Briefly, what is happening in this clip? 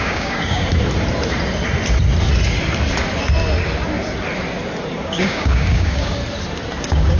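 Table tennis hall ambience: a steady background of many people talking, with scattered sharp clicks of ping-pong balls and about five dull thumps at irregular intervals.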